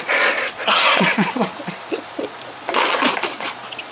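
A person making silly wordless noises with mouth and tongue: breathy bursts at the start, a loud run of short pitched yelps about a second in, and another burst about three seconds in.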